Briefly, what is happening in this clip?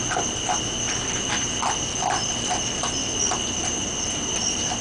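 A raccoon eating dry food from a plate.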